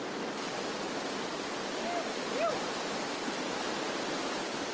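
Steady rush of whitewater rapids. About two and a half seconds in, a short call briefly rises above the water.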